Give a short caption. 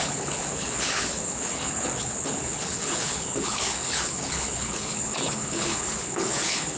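A pink plastic flooring sheet being handled and pressed into place on the floor, giving several short rustles and knocks, over a steady high-pitched whine.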